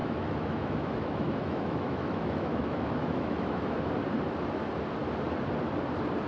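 Steady, loud roar of a violent EF5 tornado passing at close range, an unbroken rushing noise with no let-up.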